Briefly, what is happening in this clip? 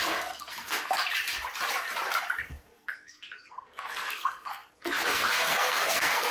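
A puma pawing at shallow water on a tiled shower floor while fishing for small fish: irregular bursts of splashing and sloshing.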